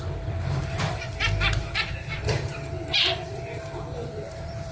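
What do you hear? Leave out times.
Zebra finches calling: many short, high calls, some in quick runs of two or three, over a faint steady hum.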